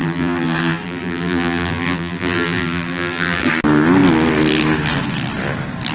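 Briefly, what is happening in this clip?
Motocross motorcycles revving hard as they ride past on a dirt track, engine pitch rising and falling again and again.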